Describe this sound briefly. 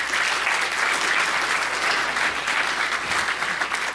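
Audience applauding at the close of a talk.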